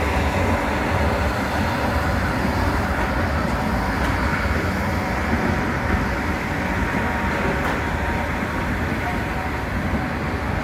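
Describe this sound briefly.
Southern Class 377 electric multiple unit pulling away, a steady rumble of wheels on rail with a hum of faint steady tones from its traction equipment, slowly fading.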